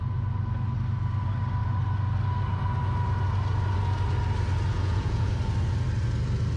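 CSX intermodal train passing close by, led by GE ES44AC and ES44DC diesel locomotives: a loud, steady low rumble with a thin high whine over it, as the locomotives give way to double-stack container cars rolling on the rails.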